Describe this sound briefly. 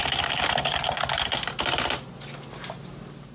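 Typing on an HHKB Professional 2, a Topre electrostatic capacitive keyboard.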